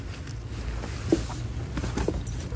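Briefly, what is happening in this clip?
Handling and rustling of a bag and its strap inside a vehicle, with a few light clicks and knocks over a low steady rumble.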